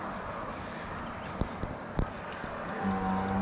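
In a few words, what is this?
cow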